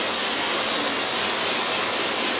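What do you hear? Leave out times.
Micro laser welding setup giving a loud, steady rushing hiss, with faint ticks at a regular pace.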